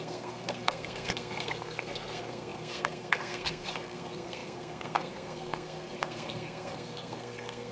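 A kitten's claws and a small plastic toy tapping and skittering on a tiled floor, irregular sharp clicks, busiest over the first two thirds, over a steady background hum and hiss.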